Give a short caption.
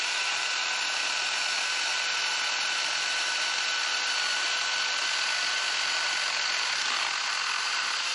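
Husqvarna Power Axe 350i battery chainsaw running flat out as it saws into a tree trunk, a loud, steady whine.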